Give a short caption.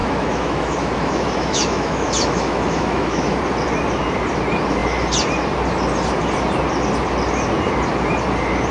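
Steady rush of a flowing river.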